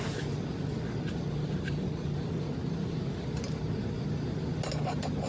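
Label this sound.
camping cookware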